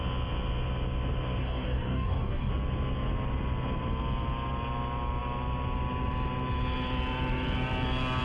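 Motorcycle engine running, its note rising gradually and growing louder toward the end.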